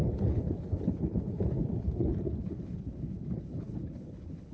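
Wind from a dust tornado buffeting the phone microphone: a loud, low rumble with crackling, jumping louder a moment in.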